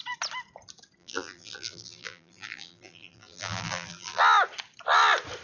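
House crows feeding: light clicks and taps of beaks pecking, then two loud harsh caws close together near the end.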